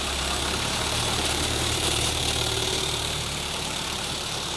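Kubota RT125 single-cylinder horizontal diesel engine running steadily at idle.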